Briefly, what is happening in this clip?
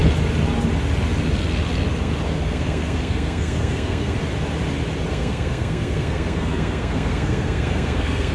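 Steady low engine hum of outdoor port ambience.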